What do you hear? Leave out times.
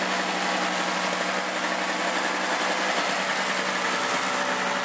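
Toro CCR 2450 snowblower's 5 hp two-stroke R-Tek engine running cold on choke, first run in a year. Its speed sags and recovers, hunting a little.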